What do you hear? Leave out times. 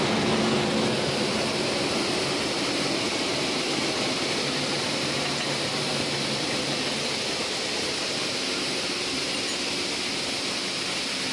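TOS Svitavy PWR 422 double-shaft multi-rip saw running without wood, a steady loud high-pitched hiss from its spinning saw shafts with its chain-driven caterpillar feed track turning.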